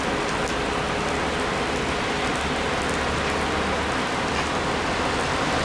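Steady rain falling on pavement. Near the end a car's tyres hiss on the wet road as it passes, swelling louder.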